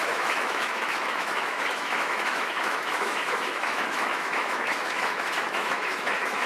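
Audience applauding steadily: a dense round of many people clapping at the end of a speech.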